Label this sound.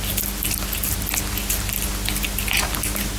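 cat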